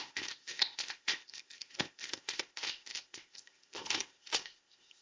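Tarot deck being shuffled by hand: a rapid, irregular run of crisp snaps and flicks of card stock, several a second.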